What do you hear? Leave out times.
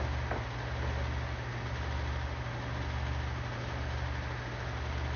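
Table saw running with a steady motor hum and a slow throb, its blade cutting a rabbet along the edge of a plywood panel as it is fed through.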